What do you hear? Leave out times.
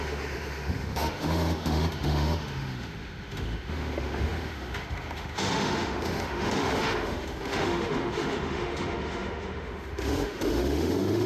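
Perkins diesel engine of a homemade picnic-table buggy running and revving as it drives, in several short stretches that change abruptly.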